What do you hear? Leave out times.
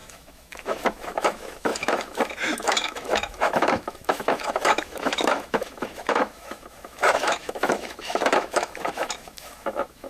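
Plastic pieces of a Trixie Move2Win level-3 dog puzzle board clicking and rattling irregularly as a Samoyed noses and licks at its sliders and cones to get treats, with a few brief lulls.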